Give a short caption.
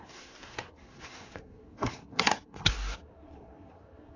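Close-up kitchen handling sounds: plastic food-storage containers and lids clicking and knocking against the counter, a paper towel rustling, and sliced cucumbers dropping into a glass jar. Sharp clicks and knocks come in scattered clusters.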